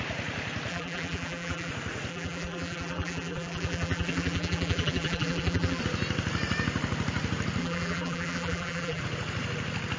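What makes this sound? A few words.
stream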